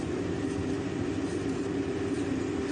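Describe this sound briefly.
Diesel engine of a Manitou TLB 844S backhoe loader running steadily at constant speed, a loud even drone with no change in pitch.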